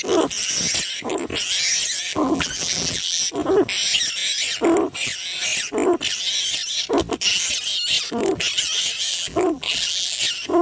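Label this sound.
flying fox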